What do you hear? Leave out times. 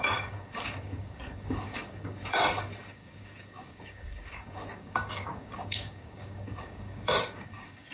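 A metal spoon and dishes clinking and knocking now and then as a meal is eaten.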